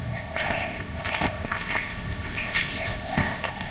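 Light metal clinks of chain and hooks as a hanging spring scale with its chains is handled, with one sharp metallic clank a little over three seconds in, over a steady low hum.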